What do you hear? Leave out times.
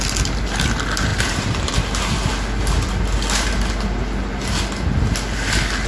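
Steady background noise and low hum, with a few faint clicks and knocks scattered through it.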